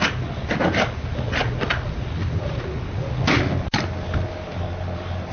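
Ballpoint pen scratching along the edge of a paper template on a hardwood board in short, irregular strokes, with one louder stroke about three seconds in, over a faint steady hum.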